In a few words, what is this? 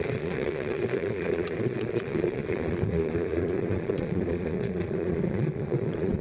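rain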